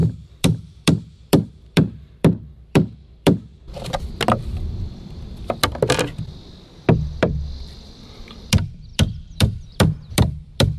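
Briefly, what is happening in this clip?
Claw hammer driving nails into pine 2x4 framing.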